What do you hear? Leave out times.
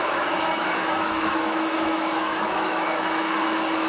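Hoover Turbomaster upright vacuum cleaner running steadily with a constant motor whine over a rushing air noise as it is pushed across the floor.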